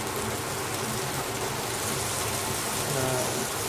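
Rack of lamb searing in clarified butter in a very hot pan: a steady sizzle throughout.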